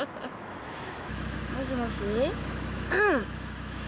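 Low, steady hum of a car's engine heard from inside the cabin, coming in about a second in, with a woman's voice over it.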